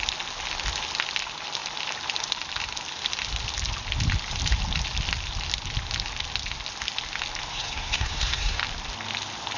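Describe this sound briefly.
Heavy rain pattering on wet pavement and puddles, a dense hiss full of individual drop splashes.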